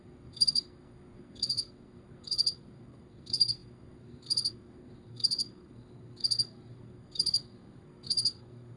Sound effects > Animals
Zoom H1n, recorded in Colorado, Cricket recording